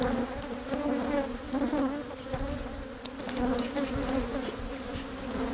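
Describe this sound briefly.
Honey bees buzzing close around an open hive: a steady, dense drone from many bees in flight. Occasional clicks and knocks come from the wooden hive boxes and frames being handled.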